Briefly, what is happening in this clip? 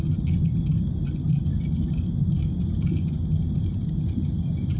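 Steady low rumble of an Airbus A320's jet engines and airflow, heard inside the passenger cabin during the climb after take-off.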